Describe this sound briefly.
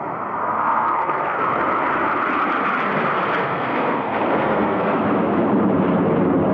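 A formation of Aermacchi MB-339 PAN jet trainers, each with a single Rolls-Royce Viper turbojet, flying over.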